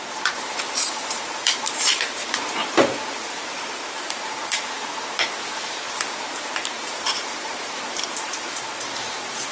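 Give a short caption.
Fingernails picking and scratching at the protective paper backing on a clear acrylic stamping block.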